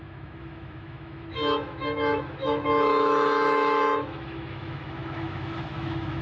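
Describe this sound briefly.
G class diesel-electric locomotive hauling a loaded quarry freight upgrade, its engine working steadily and growing louder as it approaches.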